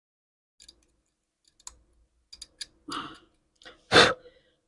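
Small sharp clicks and taps of a metal hand tool working on a circuit board, then a few short noisy bursts, the loudest a brief rush a little after four seconds in.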